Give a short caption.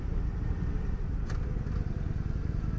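Kawasaki Vulcan 900's V-twin engine running as the motorcycle rides along, under heavy wind rumble on the bike-mounted camera's microphone.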